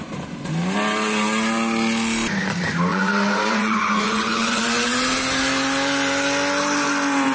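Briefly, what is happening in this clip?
BMW E36 drifting in circles on tarmac.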